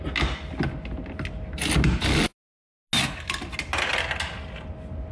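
Cordless electric ratchet with a 15 mm deep-well socket and extension working loose the nut that holds a Mustang's rear seat bracket: the tool clicks and clatters, with a louder run of the ratchet about one and a half seconds in. The sound drops out abruptly for about half a second, then the clicking resumes.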